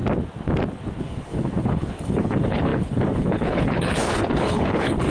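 Strong wind blowing across the camera's microphone: a loud, gusting rumble that swells and dips.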